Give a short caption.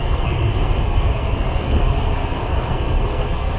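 Passenger train running at speed: a steady rumble of wheels on the rails.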